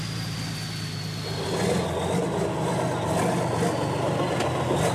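Heavily loaded truck's engine running steadily as it drives over a dirt track. From about one and a half seconds in, a splashing wash joins it as the wheels push through muddy water.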